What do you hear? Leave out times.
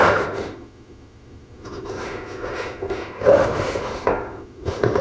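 Rustling and light taps of things being handled close to the microphone, in two spells with a short quiet gap between them.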